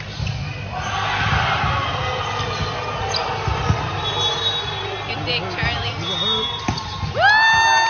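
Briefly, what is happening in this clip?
Volleyball rally in a gym hall: sharp knocks of the ball being hit and short high sneaker squeaks over a background of players' and spectators' voices.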